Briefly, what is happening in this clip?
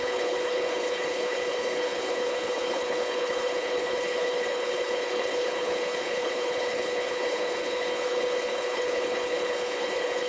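Helicopter in flight: steady turbine and rotor noise with a strong, unchanging whine over a constant rush.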